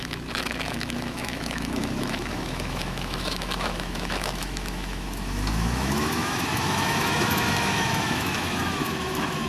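Engine of a lifted Toyota pickup crawling over rocks, running low and steady at first with a few sharp clicks, then revving up about five seconds in, held high for a few seconds and easing back down.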